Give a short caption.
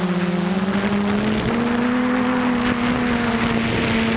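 F330 quadcopter's brushless motors and propellers humming steadily, heard from the onboard camera.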